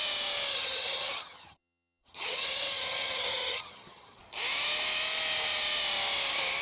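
Master 13 mm hammer drill in hammer mode boring into a concrete block with stone-chip aggregate, in three runs of about two seconds each; at each start the motor whine rises and then holds steady. A brief dead silence comes about one and a half seconds in.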